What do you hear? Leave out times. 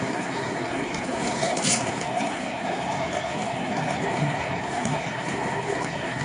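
Tap water running steadily from a bathroom sink faucet into a ceramic basin and over a wet kitten held under the stream.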